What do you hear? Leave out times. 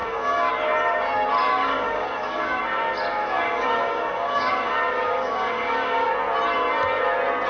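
A sports car's engine accelerating away, its pitch rising, dropping at a gear change and rising again.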